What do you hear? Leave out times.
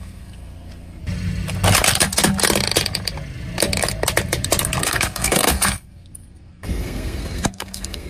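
A car tyre rolls slowly over a plastic toy car and crushes it.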